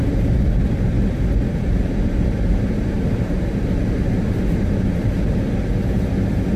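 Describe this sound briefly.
Car driving on a wet road, heard from inside the cabin: a steady low rumble of engine and tyres.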